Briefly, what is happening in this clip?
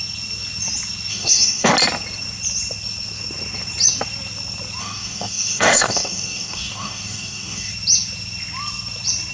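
Cleaver chopping on a wooden cutting board.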